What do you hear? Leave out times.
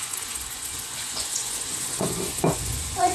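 A guror handesh, a jaggery and rice-flour cake, sizzling as it deep-fries in hot oil in a wok. Now and then a perforated metal skimmer clicks against the pan as it spoons oil over the cake.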